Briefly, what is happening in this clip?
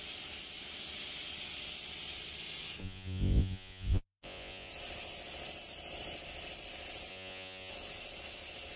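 Compressed-air paint spray gun hissing steadily as it lays coats of paint on a car fender.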